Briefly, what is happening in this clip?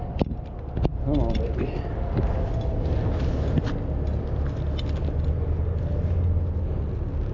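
Heavy recovery truck's diesel engine running steadily, with the clink and rattle of alloy rigging chain links being handled against a steel hook.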